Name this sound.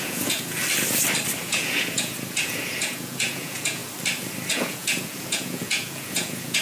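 kittens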